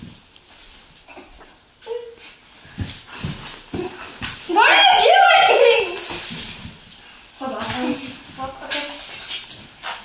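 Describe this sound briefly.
Two children play-wrestling.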